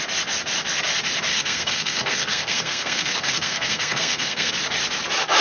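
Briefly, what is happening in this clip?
Natural stone rubbed back and forth on a diamond sharpening plate to lap its face flat: a gritty scraping in quick, even strokes.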